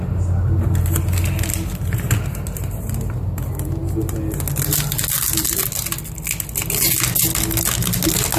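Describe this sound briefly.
Yu-Gi-Oh Premium Gold foil booster pack being handled, torn open and emptied by hand, its wrapper crinkling and tearing.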